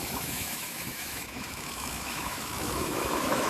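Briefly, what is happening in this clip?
Riding noise from a bicycle on a wet concrete road.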